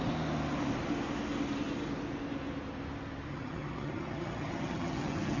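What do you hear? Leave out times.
Porsche 911s driving slowly past one after another, their flat-six engines running at low revs. Each car's engine note swells as it comes close and fades as it moves away, with several going by in turn.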